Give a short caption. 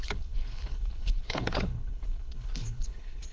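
A hooked largemouth bass splashing at the surface beside a kayak as it is lifted aboard, with several sharp splashes and knocks from the fish and its handling, over a steady low rumble.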